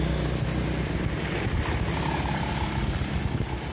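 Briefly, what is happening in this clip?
Wind rumbling on the microphone of a camera carried on a moving bicycle, with street and road noise.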